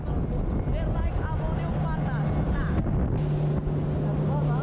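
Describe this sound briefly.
Outboard motor driving a small boat at speed, a steady low hum under loud wind on the microphone and rushing water from the hull. Voices call out several times over it.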